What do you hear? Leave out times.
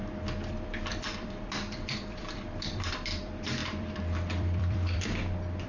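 Aluminum portable laptop table being unfolded: its hinged, telescoping legs and joints give irregular clicks and clacks as they are swung out and set. A faint steady hum runs underneath.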